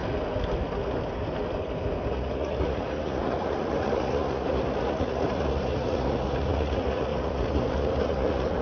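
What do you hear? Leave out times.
Motorcycle engine running steadily at road speed, with wind rushing over the microphone; the sound grows slightly louder as the bike speeds up.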